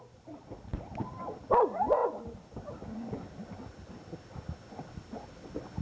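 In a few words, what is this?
dog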